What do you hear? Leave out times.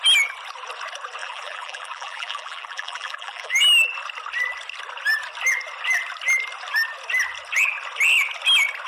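Greater green leafbird (cucak ijo) calling.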